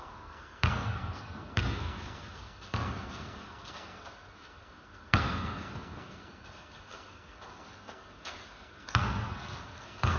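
Basketball bounced on a concrete floor, about eight uneven bounces with a long gap in the middle, each one echoing in a large hall.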